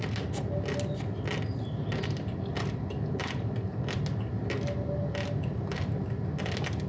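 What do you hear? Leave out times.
Raw, uncooked long-grain basmati rice being chewed close to the microphone.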